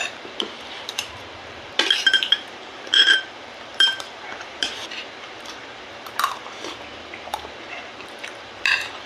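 Metal spoon and fork clinking against a ceramic plate while eating: sharp, irregular clinks, several in quick succession around two to three seconds in, then single clinks at intervals, with quieter eating sounds between.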